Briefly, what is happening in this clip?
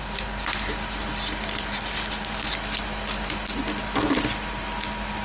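Sheet of origami paper being folded and creased by hand: faint, irregular crinkling and rustling with scattered sharper crackles as the folds are pressed.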